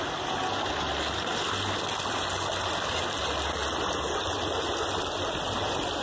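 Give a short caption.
Water of a stream flowing and trickling steadily.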